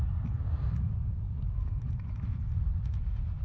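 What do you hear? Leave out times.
Wind rushing over the microphone of an action camera held out from a paraglider in flight: a loud, steady, low rumble.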